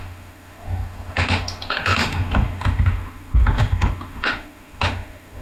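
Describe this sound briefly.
Scattered computer keystrokes and mouse clicks, irregular and fairly quiet, a few coming in quick clusters.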